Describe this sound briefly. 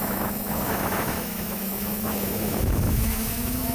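Multirotor drone's propellers and electric motors running in flight, heard from the camera on the drone itself.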